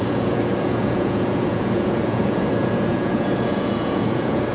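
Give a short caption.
A JNR-era express-type electric train standing at the platform with its onboard auxiliary machinery running: a steady hum with several constant tones and a high, even whine.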